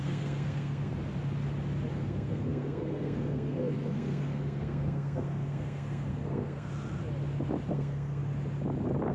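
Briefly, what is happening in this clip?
Cruise boat's engine running with a steady low drone, under wind buffeting the microphone and water washing past the hull.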